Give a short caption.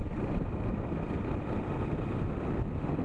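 Wind rushing over the microphone while riding a motorcycle at a steady road speed, with the bike's engine and road noise running underneath.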